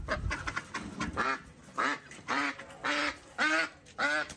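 Domestic ducks quacking over and over, short nasal calls coming about twice a second.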